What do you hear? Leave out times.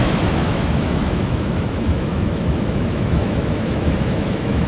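Ocean surf.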